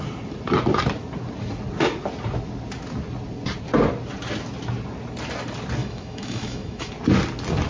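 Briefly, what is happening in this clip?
Kitchen handling noises: about six sharp knocks and clunks at irregular intervals, with quiet stretches between them.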